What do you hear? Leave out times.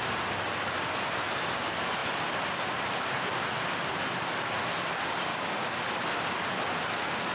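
Heavy rain falling steadily onto floodwater covering a road, a dense, even hiss of drops splashing on the water's surface.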